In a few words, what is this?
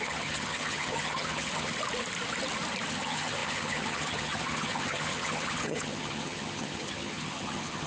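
stream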